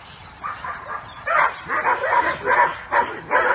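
Greyhound yelping and barking in short repeated bursts, sparse at first, then coming quickly, about three a second, from about a second in.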